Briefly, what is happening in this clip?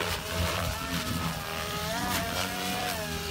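Goblin Sport 700 electric RC helicopter flying hard aerobatics: a steady low rotor buzz under a motor whine that keeps sliding up and down in pitch as the rotor is loaded and unloaded, with a hiss over the top.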